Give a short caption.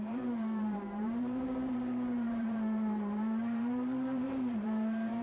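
Peugeot 106 Kit Car rally car's four-cylinder engine heard from inside the cabin, running hard at high revs on a special stage.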